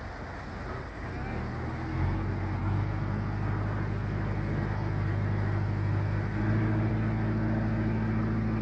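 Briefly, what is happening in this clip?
A straw-laden river cargo boat's engine runs hard under load, pushing against the strong current through a sluice gate.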